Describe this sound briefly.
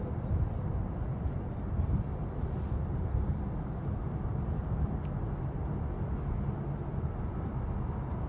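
Jet airliner engines. First a low-flying Boeing 777 on approach passes with a loud rush and a steady high whine that fades.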